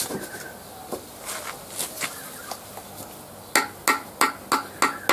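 A run of about eight sharp taps, about three a second, each ringing briefly: a tool being tapped to seat the rope rear main bearing seal into its groove in a V8 engine block. Light handling clicks come before the taps.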